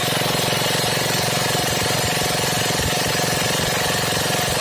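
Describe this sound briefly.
Greaves MK12 single-cylinder air-cooled petrol engine running steadily, freshly rebuilt with new piston rings and running smoothly.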